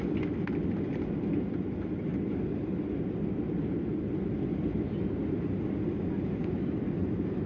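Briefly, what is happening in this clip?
Cabin noise of a jet airliner rolling out on the runway after touchdown, spoilers up: a loud, steady rumble.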